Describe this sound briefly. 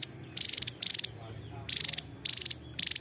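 Javan tesia singing.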